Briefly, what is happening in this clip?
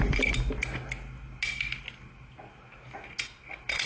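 Irregular metal clicks and clinks of hand tools and pump fittings being handled and tightened.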